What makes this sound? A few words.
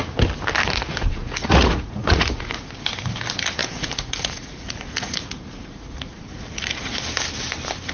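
plastic wrap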